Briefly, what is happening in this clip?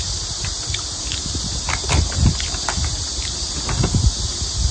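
A hand rummaging in a foil-lined snack bag of puffed rice crackers: the bag crinkles in scattered crackles, with soft crunchy chewing, over a steady hiss.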